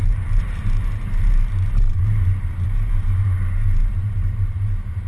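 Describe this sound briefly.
Public bus idling at a standstill with a steady low hum.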